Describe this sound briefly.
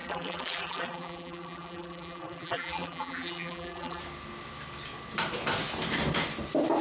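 Kitchen handling clatter.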